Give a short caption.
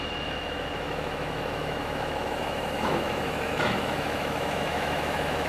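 Heavy diesel truck engine running steadily, growing gradually louder.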